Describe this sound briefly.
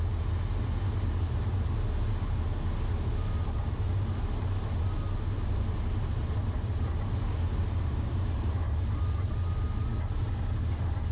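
Cessna 152's four-cylinder Lycoming engine and propeller droning steadily, heard from inside the cockpit during final approach and landing.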